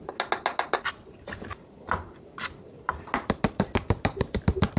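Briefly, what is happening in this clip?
Fast, even tapping on a small fine-mesh strainer as starch is dusted onto eggplant slices.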